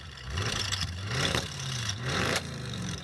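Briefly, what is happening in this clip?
Audi RS6's twin-turbo 4.0-litre V8 through a Milltek exhaust, idling steadily.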